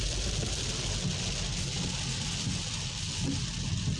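Rain hitting a moving car's windscreen and body, heard from inside the cabin as a steady hiss over the low rumble of the car on the wet road.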